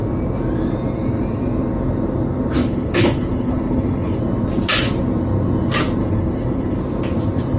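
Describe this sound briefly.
Steady low hum in an electric train's driver's cab, broken by a few sharp clicks.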